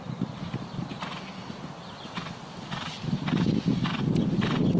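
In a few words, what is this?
horse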